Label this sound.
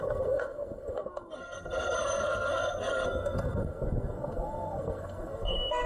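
underwater buzzer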